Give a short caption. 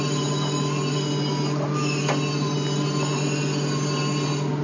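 Steady machine hum in a metal-working shop.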